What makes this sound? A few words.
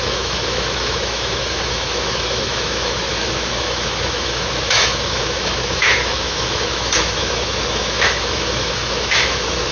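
finger snapping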